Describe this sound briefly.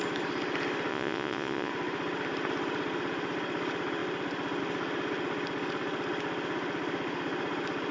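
Motorbike engine idling steadily at rest.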